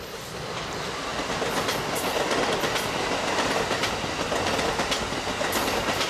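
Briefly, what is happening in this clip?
Passenger train rolling on the rails with wheel rumble and clatter.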